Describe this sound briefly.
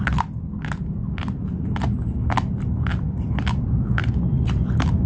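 A person chewing raw long-grain basmati rice.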